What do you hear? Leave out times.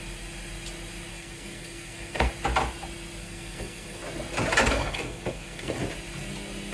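Dishes being washed by hand: scattered clinks and knocks of crockery and cutlery.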